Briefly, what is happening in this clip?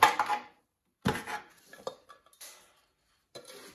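Pressed-steel valve cover on a Volkswagen Beetle's air-cooled flat-four being pried off with a screwdriver: a series of about five sharp metallic clanks and rattles as the cover is levered loose and pulled away.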